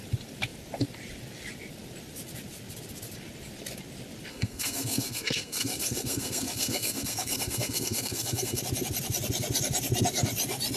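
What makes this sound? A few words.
knife sharpener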